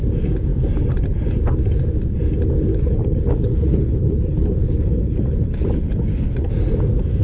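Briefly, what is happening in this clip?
Wind rushing over the camera microphone of a bike ridden at cyclocross race speed, a steady low rumble mixed with tyre noise on the dirt course, with scattered small clicks and rattles throughout.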